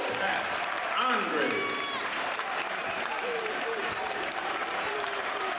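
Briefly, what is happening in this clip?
Basketball game sound in a crowded gymnasium: a steady hubbub of crowd voices with a ball dribbling on the hardwood floor.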